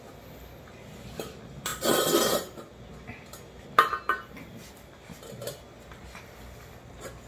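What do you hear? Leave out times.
Stainless steel food bowls clattering on a concrete floor as cats eat canned wet food from them.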